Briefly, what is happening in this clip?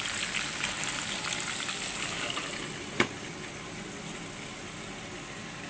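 Chicken leg pieces frying in shallow oil in a pan.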